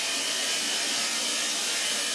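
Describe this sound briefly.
Envelope machine with an upgraded feeder running: a steady hiss of machinery noise.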